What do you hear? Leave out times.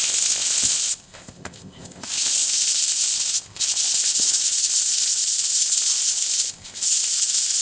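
Sandpaper rubbed by hand over the rusty steel tube of an office chair's five-legged base, stripping the rust.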